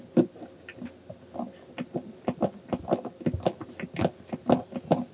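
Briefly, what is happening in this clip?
Cordless electric screwdriver driving small screws into 3D-printed plastic parts.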